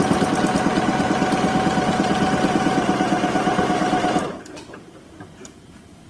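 Janome Memory Craft 6700P computerized sewing machine stitching steadily at speed, free-motion quilting through a quilt with a ruler foot, with a rapid even needle rhythm; it stops abruptly about four and a half seconds in.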